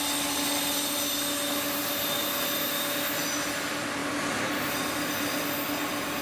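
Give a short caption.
Harsco rail track maintenance machine's diesel engine running as it travels past on the rails, with a steady mechanical hum.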